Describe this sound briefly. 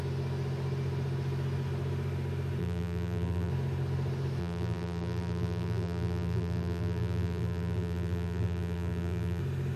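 Twilight Express Mizukaze (KiHa 87 series hybrid train) standing at the platform, its diesel generator engines idling with a steady, even drone that never revs up.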